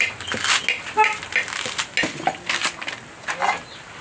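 Coconut husk fibres (coir) being pulled and torn from the shell by hand: a run of sharp, irregular snaps and short rasping tears, several a second, loudest near the end.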